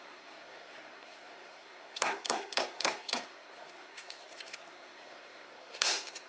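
Sharp knocks and clicks of a spice jar being handled: a quick run of about five hard knocks a couple of seconds in, some lighter clicks, then another loud knock near the end.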